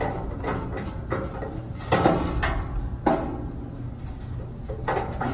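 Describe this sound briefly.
Hands handling small plastic parts and a paper instruction sheet: irregular rustles, scrapes and clicks in short clusters.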